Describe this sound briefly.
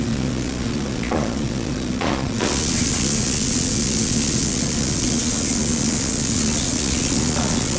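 Bath bomb fizzing in a tub of water.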